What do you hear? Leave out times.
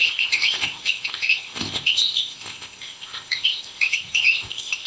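A group of European goldfinches twittering and chattering: a dense, continuous run of quick chirps and trills, with short high thin notes mixed in.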